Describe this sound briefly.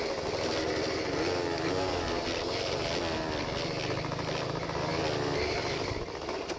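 Suzuki RV75's small two-stroke single-cylinder engine running as the bike is ridden along a dirt trail, its pitch rising and falling as the throttle is opened and eased off, with a couple of short drops in revs.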